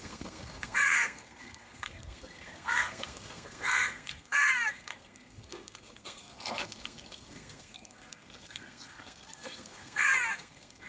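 A flock of house crows cawing: about seven harsh caws at irregular intervals, three of them loud.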